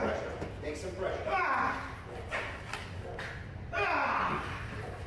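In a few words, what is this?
man shouting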